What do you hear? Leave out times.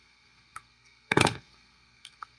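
Small plastic parts of a Fluke SV225 adapter housing being handled, giving scattered light clicks and taps.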